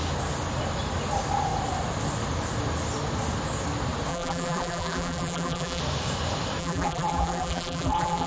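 Tropical forest morning ambience: a steady high-pitched insect drone, with a bird giving a few short warbling calls, once early and twice near the end.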